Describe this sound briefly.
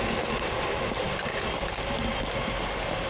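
Irregular footsteps and small clicks and knocks on a hard path over a steady background hiss.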